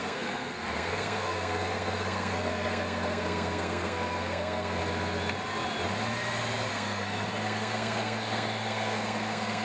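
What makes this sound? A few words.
truck engine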